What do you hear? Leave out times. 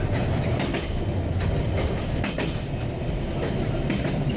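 Siemens Desiro diesel multiple unit heard from inside the passenger cabin at running speed: a steady rumble from the bogies, with the wheels clacking irregularly over rail joints.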